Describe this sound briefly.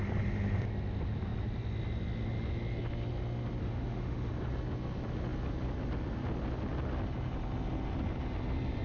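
Motorcycle engine running at a steady cruising speed with an even, unbroken drone, mixed with wind rushing past the rider's microphone.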